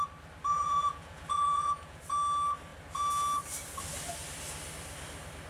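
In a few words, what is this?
reversing alarm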